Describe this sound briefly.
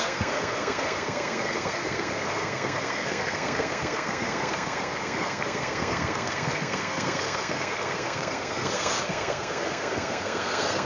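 Shallow river water running steadily, with a few brief swishes as a plastic gold pan is dipped and swirled in it to wash out gravel.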